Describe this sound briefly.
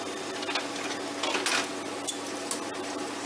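Index B30 automatic screw machine running through its cutting cycle on brass stock, a steady mechanical hum under a flood of cutting oil.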